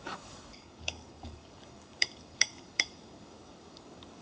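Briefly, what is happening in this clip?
Metal knife and fork clinking against a ceramic plate while cutting into a hamburg steak. The sharp clinks are scattered.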